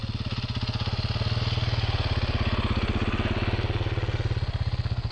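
Dirt bike engine running at low revs with a steady rapid beat, growing louder around the middle as the bike rides past close by.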